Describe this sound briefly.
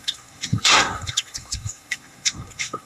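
Piglets eating loose dry feed off a concrete floor, chewing and smacking with a rapid run of small clicks.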